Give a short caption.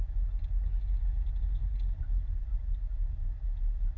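A four-wheel drive running slowly over a rough gravel and rocky track, with a steady low rumble of engine and tyres.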